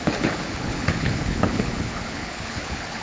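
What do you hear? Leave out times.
Aerial fireworks shells bursting at a distance.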